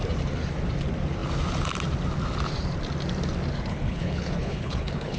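Steady low rumble of wind on the microphone over the rush of a shallow creek, with one brief high-pitched sound about one and a half seconds in.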